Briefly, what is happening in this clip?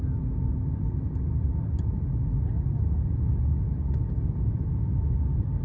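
Airliner cabin noise at a window seat: the steady roar of the jet engines and airflow.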